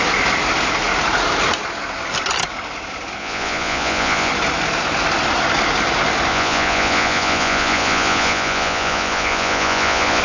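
Chevy 6.2-litre diesel V8 idling steadily, heard from inside the van's cab. There is a sharp click about one and a half seconds in, with a few short clicks just after.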